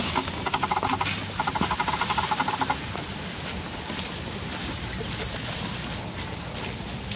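Rustling and scuffing in dry leaf litter as macaques move about on the ground, with two stretches of rapid, fast-pulsed chattering in the first three seconds.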